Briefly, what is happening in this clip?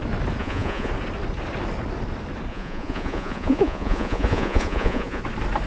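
Wind buffeting a helmet-camera microphone over the rumble and clatter of a mountain bike riding fast down a rocky trail, its tyres chattering over stones and gravel.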